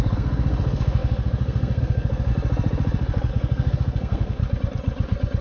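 Royal Enfield Classic 350 Reborn's single-cylinder engine running at low speed with an even, rapid beat, which slows near the end.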